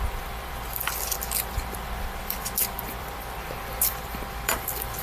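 A person chewing a mouthful of spinach salad: about half a dozen scattered short crunches and mouth clicks, the sharpest near the end, over a faint steady hum.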